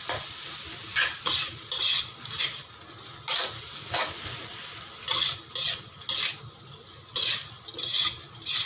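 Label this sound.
wok stir-frying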